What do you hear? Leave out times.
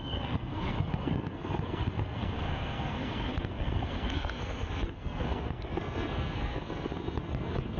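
Fireworks display going off: many sharp bangs and crackles at irregular intervals over a steady din.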